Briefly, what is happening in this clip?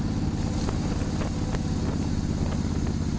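Motorcycle engine running while riding at road speed.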